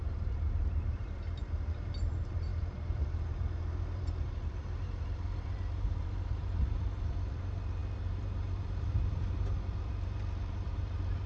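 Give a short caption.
A steady low engine rumble.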